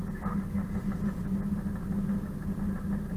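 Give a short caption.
Diesel engine of a ČKD class 742 locomotive running steadily at low power, heard close beside the engine hood as the locomotive rolls slowly.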